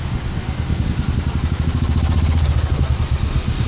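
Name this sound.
motorcycle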